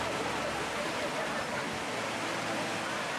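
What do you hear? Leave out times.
Steady rush of flowing stream water, with many voices of a group of women in the water talking and calling out over it and some sloshing of water.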